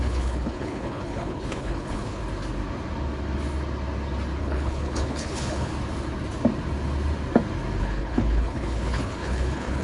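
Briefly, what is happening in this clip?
Plastic squeegee stroking and tapping on wet protective film over a car headlight.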